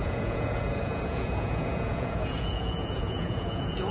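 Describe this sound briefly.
Steady hum inside an SMRT CT251 metro train car standing at a station with its doors open.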